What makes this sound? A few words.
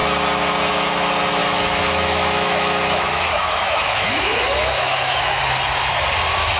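goal horn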